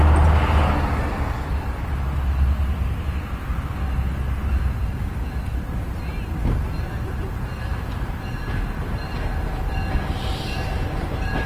Duncan, B.C. - VIA Rail Train, Duncan station
VIA passenger train stops in Duncan on its way from Courtenay to Victoria. Binaural recording.
17 January 2010, ~22:00